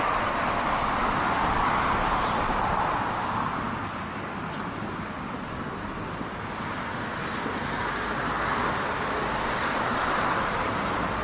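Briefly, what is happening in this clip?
Tram running along its track: a steady rolling noise of wheels on the rails that swells and eases several times.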